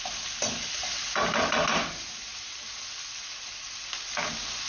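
Diced peppers and onions sizzling in a speckled nonstick frying pan as they sweat off, stirred with a spoon. About one and a half seconds in, four quick scrapes and knocks of the spoon against the pan are the loudest sounds, with single knocks before and after.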